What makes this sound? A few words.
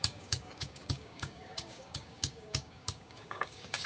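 grinding stone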